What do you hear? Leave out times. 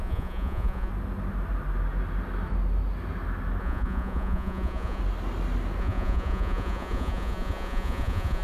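Steady low rumble with a hiss over it, with no distinct events.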